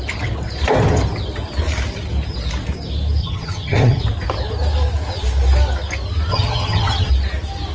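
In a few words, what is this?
water splash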